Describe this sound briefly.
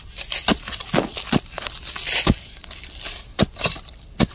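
A digging spade striking again and again into soil and roots, digging out a wild yam tuber.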